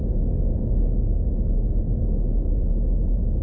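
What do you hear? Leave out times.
Steady low rumble of tyre and wind noise from a Volkswagen T-Cross driving at speed, picked up by a camera mounted on the car.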